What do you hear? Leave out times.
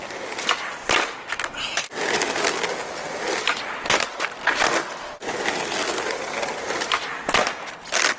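Skateboard wheels rolling on asphalt, broken by about five loud, sharp cracks of the board: tail pops and landings of inward heelflip attempts.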